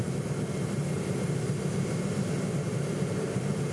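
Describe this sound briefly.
Steady jet noise heard inside the cabin of a Boeing 747 on final approach, from its Rolls-Royce RB211 turbofans and the airflow past the fuselage. It is an even, deep rumble with faint high whining tones above it.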